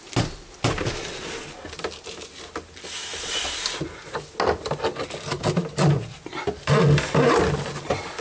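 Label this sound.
drill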